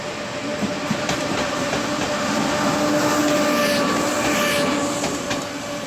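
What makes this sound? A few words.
train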